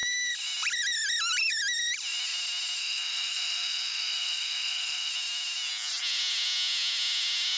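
Stihl MS 661 two-stroke chainsaw on a Granberg Alaskan mill running at high revs through the end of a slabbing cut, its pitch wavering under load. About two seconds in, the note changes suddenly to a steadier pitch that holds.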